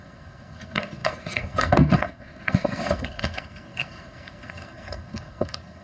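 Glossy paper fold-out booklet being handled and its folded pages flipped open: a cluster of crinkles and crackles about half a second in, loudest near the middle, thinning to a few light ticks.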